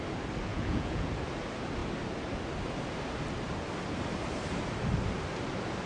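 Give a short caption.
Heavy surf breaking on a rocky shore below, a steady wash of noise, with wind gusting on the microphone now and then.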